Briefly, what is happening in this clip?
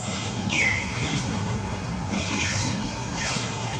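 Young long-tailed macaques squealing during rough play: several high calls that slide sharply downward in pitch.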